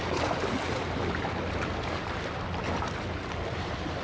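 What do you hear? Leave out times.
Choppy sea water lapping and splashing close by, a steady rush dotted with small splashes, over a constant low rumble.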